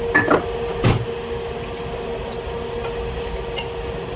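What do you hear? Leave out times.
A steady hum runs underneath.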